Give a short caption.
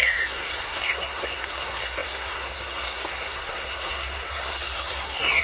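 Water trickling and running steadily.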